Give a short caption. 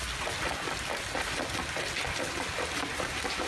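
Steady rain falling, an even hiss.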